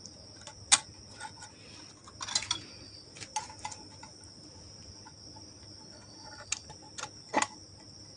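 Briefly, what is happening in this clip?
Light, irregular metallic clicks and clinks as steel piston rings are handled and sprung into the grooves of a diesel engine piston.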